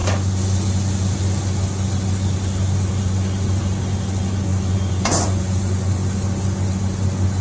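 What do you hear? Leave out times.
Schezwan sauce and onions frying in oil in a wok.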